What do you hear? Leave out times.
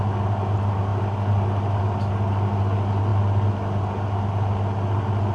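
Beko WM74155LS washing machine's brush motor turning the drum at a steady speed, an even hum with no rise in pitch, as the machine holds the load against the drum during its out-of-balance check before the spin.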